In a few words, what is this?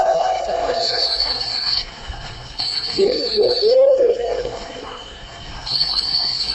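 cricket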